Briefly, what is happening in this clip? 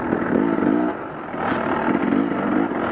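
Off-road motorcycle engine running and revving on a trail, its pitch rising and falling continually with the throttle.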